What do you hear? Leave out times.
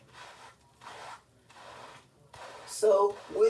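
Detangler brush strokes through shampoo-lathered hair.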